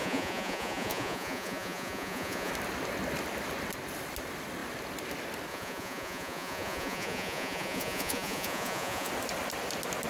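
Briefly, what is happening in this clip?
Steady rush of a shallow river running over rocks.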